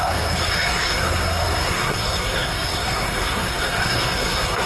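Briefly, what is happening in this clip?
Outdoor rural background.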